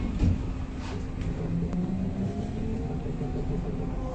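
BKM 321 trolleybus under way, heard from inside the passenger cabin. There is a steady low rumble from the running gear on the road, and a thump about half a second in. The electric traction drive gives a faint whine that rises in pitch as the trolleybus picks up speed.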